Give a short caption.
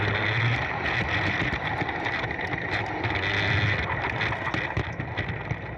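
Bachmann G-scale Percy model locomotive running steadily along garden railway track: the whine of its electric motor and gears, with frequent clicks from the wheels on the rails, heard from the wagon it is pulling.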